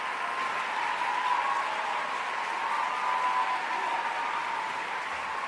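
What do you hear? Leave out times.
Audience applauding, slowly dying down.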